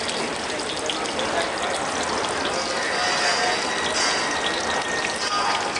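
Chopped onions sizzling in hot oil in a large enamelled steel paella pan: a steady, dense crackle of many small pops.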